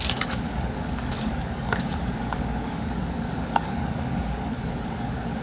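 A few faint, sharp little clicks of thin wire and seed beads against a metal hoop as the wire is handled and wrapped, over low room noise.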